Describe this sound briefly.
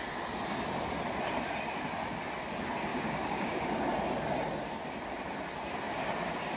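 Indian Railways express train passing at speed.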